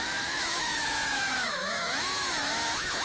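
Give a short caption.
GEPRC CineLog35 cinewhoop's brushless motors and propellers whining, the pitch sliding up and down with the throttle.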